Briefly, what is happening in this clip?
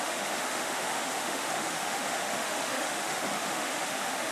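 Fast-flowing creek water rushing steadily through shallow rapids.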